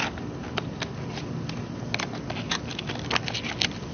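Pliers clicking and crackling as they grip and tear at the metal casing and foil of a dismantled lithium-ion battery: many sharp, irregular clicks, with a louder burst right at the start.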